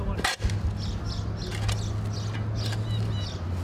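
Outdoor street ambience: a steady low hum, a single sharp click about half a second in, and two faint bird chirps near the end.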